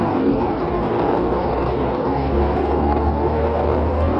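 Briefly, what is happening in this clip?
DAF DB250LF bus drivetrain with its 3-speed Voith automatic gearbox, heard from inside the saloon as a steady low engine drone.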